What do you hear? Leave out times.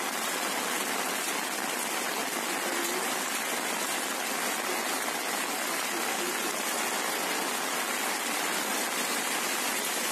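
Heavy rain pouring down steadily, a dense, even hiss that does not let up.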